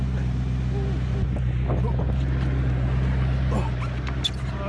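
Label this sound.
car engine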